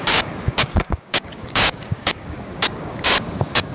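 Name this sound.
ocean waves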